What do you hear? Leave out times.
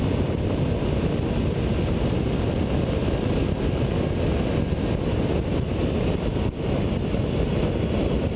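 Honda ST1300 touring motorcycle's V4 engine running at a steady cruise, mixed with tyre roar and wind buffeting the bike-mounted microphone as one loud, unbroken rumble.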